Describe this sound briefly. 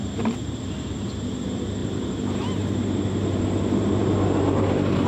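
Steady high-pitched insect drone, with a motor vehicle passing.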